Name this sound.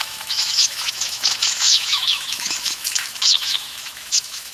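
crackle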